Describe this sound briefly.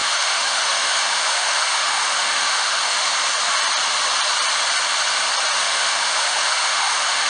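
Steady rushing hiss of water falling at a waterfall, mostly high-pitched with little low rumble, unchanging in level.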